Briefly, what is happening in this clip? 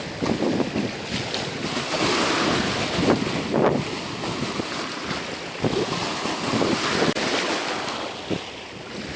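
Small waves lapping and splashing, with gusty wind buffeting the microphone, rising and easing in gusts.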